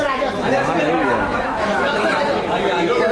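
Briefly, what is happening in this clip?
Overlapping chatter of several people talking at once, with no one voice clear.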